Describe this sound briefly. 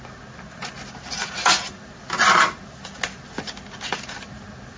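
Creative Outlier Air V2 earbud box and charging case being handled.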